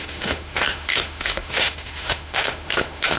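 A deck of tarot cards being hand-shuffled, with a short papery snap of cards about three times a second.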